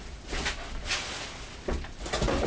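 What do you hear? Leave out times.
Handling noise as a Mosin-Nagant 91/30 rifle is lifted out of its long cardboard shipping box: scattered rustling of the wrapping and cardboard.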